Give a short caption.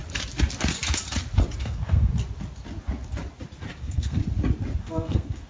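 A horse's hooves thudding on deep arena sand as it canters, in an uneven run of dull low beats.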